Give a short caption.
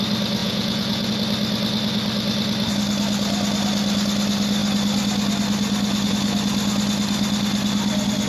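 Large turbocharged multi-cylinder diesel engine running steadily on a stand through an open exhaust pipe with no muffler.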